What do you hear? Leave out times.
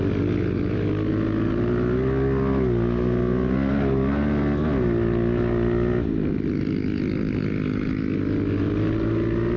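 Pit bike engine under load while being ridden, its pitch repeatedly climbing as the throttle is held and falling back, several times over.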